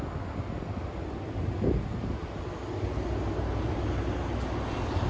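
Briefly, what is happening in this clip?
Wind buffeting the microphone in uneven gusts, over a steady background hum of distant city traffic.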